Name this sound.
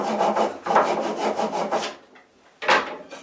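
hand saw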